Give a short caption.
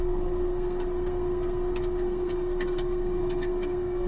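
Irregular sharp clicks of a protective cap being fitted by hand onto a valve fitting, over the steady hum of the space station's ventilation fans, which holds one constant low tone.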